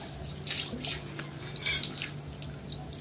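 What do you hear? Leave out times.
Thinner being poured from a glass bottle onto a wet, soapy jersey.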